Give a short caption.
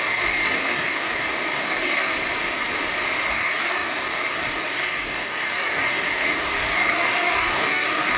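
Radio-controlled truck driving on pavement, heard from its onboard camera: a motor and gear whine that rises and falls in pitch with speed, over a steady hiss of tyres and wind.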